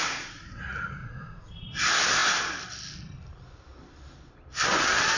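Three hard puffs of breath blown through a plastic UFO-flyer blow toy's tube to spin its propeller and launch it, each a breathy rush under a second long, a couple of seconds apart.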